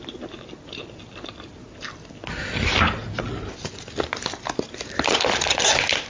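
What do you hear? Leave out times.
A person eating.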